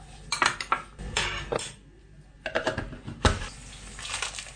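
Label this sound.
spoon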